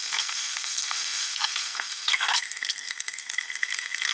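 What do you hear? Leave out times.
Chopped garlic frying in hot oil in a stainless-steel frying pan: a steady sizzle with many small crackles and pops.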